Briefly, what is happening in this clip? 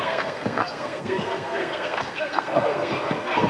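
Basketball bouncing on a hardwood court during live play, a run of short thuds amid crowd and players' voices in an arena.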